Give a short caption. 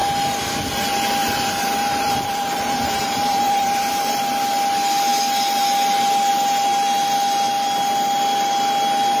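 Jet aircraft engine running steadily: a constant high whine over an even rushing noise.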